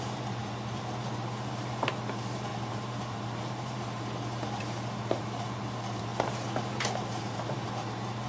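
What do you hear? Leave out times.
A steady low hum.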